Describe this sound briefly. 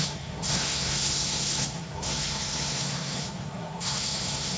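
Automatic spray-painting machine's spray guns hissing as they coat cabinet doors.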